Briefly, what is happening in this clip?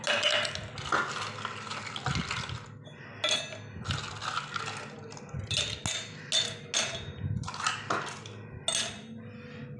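Stainless-steel cups and ceramic plates clinking and clattering as they are handled and set down, about a dozen sharp knocks, each ringing briefly.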